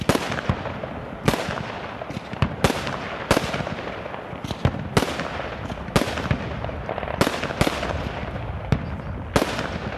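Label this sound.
fireworks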